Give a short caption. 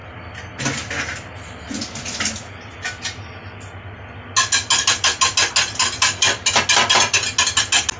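Wire whisk beating eggs in a bowl.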